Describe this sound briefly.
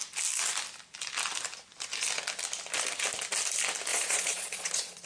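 Clear plastic packaging bag crinkling as hands handle and open it, in irregular crackles that come and go.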